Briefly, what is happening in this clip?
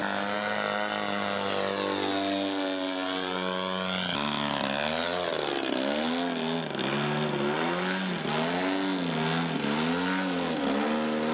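Radio-controlled aerobatic model airplane's engine and propeller, the pitch rising and falling constantly as the throttle is worked.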